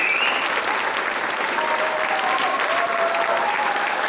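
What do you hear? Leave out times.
Large theatre audience applauding steadily, a dense crackle of many hands clapping.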